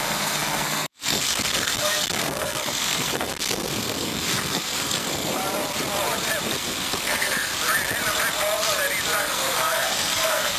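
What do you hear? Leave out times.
Heavy vehicle engines idling with a steady drone and indistinct voices.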